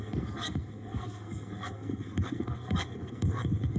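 Amplified, live-processed friction of graphite and other drawing tools scraping across a table top, heard as a dense, irregular run of short low rasps and thumps with a few sharper clicks over a steady low hum. It grows busier and louder about halfway through.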